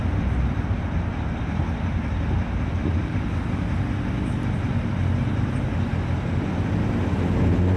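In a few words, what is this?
vehicle engine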